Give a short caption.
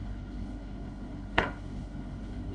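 Scattered light clicks and knocks while a Maltese is handled on a grooming table.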